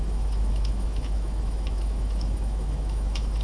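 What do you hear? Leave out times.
Scattered small clicks and ticks as the knurled battery cap of a Kanger DripBox squonk box mod is handled and screwed onto its threads, over a steady low hum.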